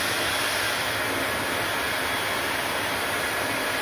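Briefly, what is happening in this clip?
Handheld hair dryer running steadily on high airflow, a constant rush of blown air with a faint high whine from its motor.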